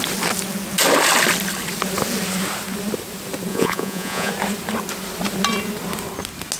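A short splash of water about a second in, then near the end a quick run of sharp metal clinks with a brief ringing, as of camp cookware being handled.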